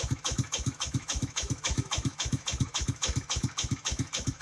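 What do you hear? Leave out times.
Engine of a truck-mounted rice milling machine running the mill.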